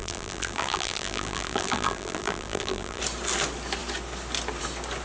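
Scattered small clicks and rustles of electrical cords and plugs being handled and sorted by hand, over a steady low hum.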